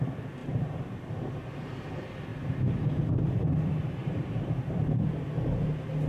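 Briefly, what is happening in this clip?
Rolling thunder rumbling after a close lightning strike, swelling and easing.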